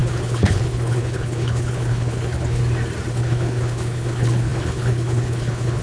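Virtual aquarium video playing from a laptop's speakers: a steady low hum under a watery trickling hiss. A single sharp knock just under half a second in is the loudest sound.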